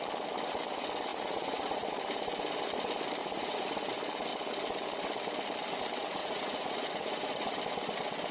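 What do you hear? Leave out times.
Sewing machine running fast and steadily for free-motion embroidery, its needle hammering out a dense satin-stitch fill.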